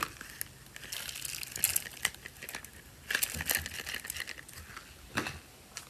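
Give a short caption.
Hands handling slime add-ins over a bowl of slime: scattered crinkles, crackles and short tearing noises.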